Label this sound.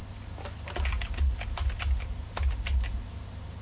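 keyboard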